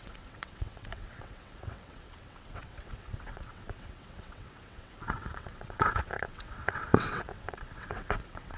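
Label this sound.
footsteps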